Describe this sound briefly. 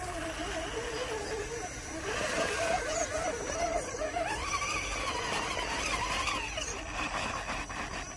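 Small electric motor and gearbox of a radio-controlled rock crawler whining, the pitch rising and falling with the throttle as it climbs over rock. Later come irregular clicks and scrapes of tyres and chassis on the stone.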